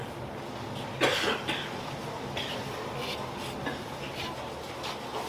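Steady market background noise, with one loud, short cough about a second in, followed by a few light clicks and taps.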